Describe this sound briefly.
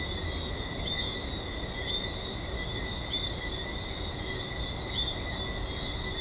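Night chorus of Jamaican treefrogs.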